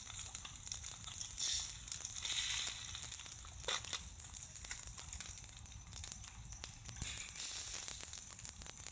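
Fish sizzling on a grill: a steady high hiss scattered with many small crackles and pops.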